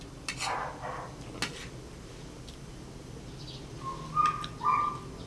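Eating sounds: chewing and a few sharp clicks of spoon and fork on a plate, then two short, steady whistle-like notes about four and four and a half seconds in.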